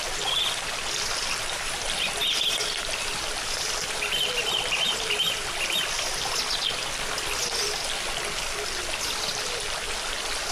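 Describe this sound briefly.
Water running steadily in a small stream, with small birds chirping in short bursts now and then.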